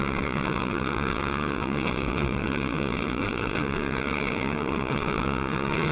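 Steady, loud rush of a fast-moving train and the wind streaming past its open door.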